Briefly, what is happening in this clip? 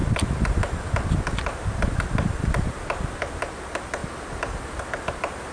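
Hairy woodpecker chiselling into a tree trunk.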